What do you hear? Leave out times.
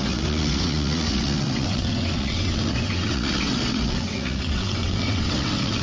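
Off-road trial vehicle's engine running, its pitch shifting up and down with the throttle.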